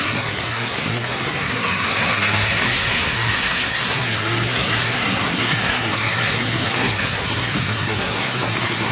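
Rainwater rushing along a flooded street as a steady noise, with the low hum of a vehicle engine underneath.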